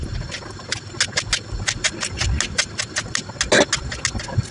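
Knife chopping parsley on a cutting board: a run of sharp chops, about three or four a second, with one heavier knock near the end.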